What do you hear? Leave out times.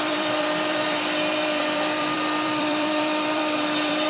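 CNC router spindle (a handheld-type router) running at high speed as a half-inch two-flute end mill cuts a pocket in a wooden sign blank.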